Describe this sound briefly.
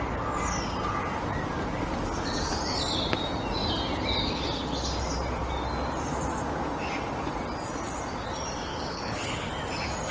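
Wild birds chirping and singing, many short high calls over a steady background hiss.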